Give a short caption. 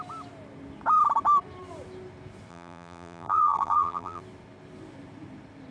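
Zebra dove (perkutut) cooing.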